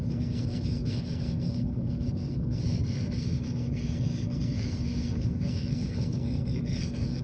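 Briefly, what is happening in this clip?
Stick of charcoal scratching and rubbing across drawing paper in quick repeated sketching strokes, over a steady low hum.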